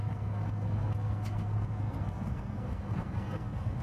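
Swapped-in Gen III Hemi V8 of a 1928 Dodge rat rod, heard from inside the cab while cruising: a steady low engine drone at an even speed.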